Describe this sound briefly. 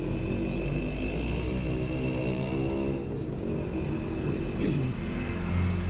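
A motor vehicle engine running close by.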